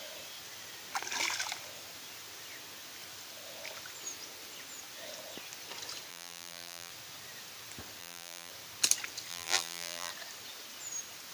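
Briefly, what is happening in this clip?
Water splashing in a shallow pond as a cast net is thrown and hauled in.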